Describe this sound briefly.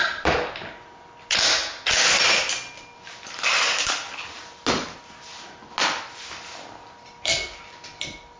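Cordless impact driver hammering in short bursts on the bolt that holds the flywheel of a Wahoo Kickr Snap bike trainer, loosening it. Between and after the bursts come sharp clicks and knocks of the tool and parts being handled.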